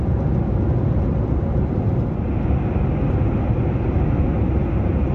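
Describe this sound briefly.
Steady cabin noise of a Boeing 737 MAX 9 airliner at cruise, a dense low rush of airflow and engine noise heard from a window seat over the wing.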